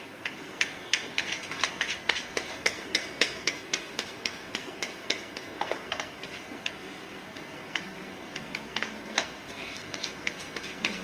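A utensil tapping and scraping against a plastic mixing bowl while thick cake batter is poured out into a metal cake tin: quick, irregular clicks, busiest in the first half and thinning out later.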